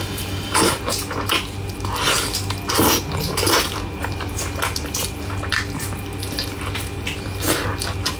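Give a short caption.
Close-miked eating: a person biting, tearing and chewing meat off a braised lamb leg bone, with frequent irregular wet smacks and clicks of the mouth over a low steady hum.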